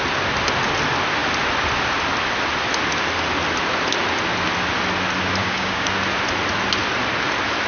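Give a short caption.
Fire burning in a metal barrel.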